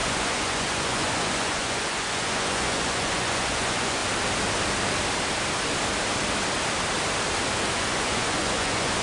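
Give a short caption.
Loud, steady hiss of radio static on the analog FPV video receiver's audio channel, the noise of a weak video link at long range. A faint low hum lies underneath.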